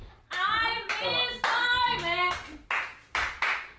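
A high voice singing in drawn-out, sliding notes, punctuated by sharp hand claps at roughly two a second; the claps carry on alone near the end.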